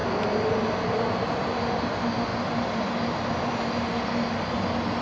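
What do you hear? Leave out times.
Eight-car 700 series Shinkansen rolling slowly in along the station platform.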